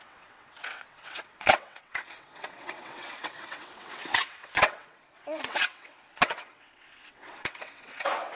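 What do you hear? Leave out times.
Skateboard wheels rolling over pavement, with many sharp clacks of the board popping and landing during tricks.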